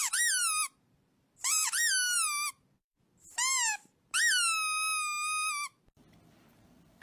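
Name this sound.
squeak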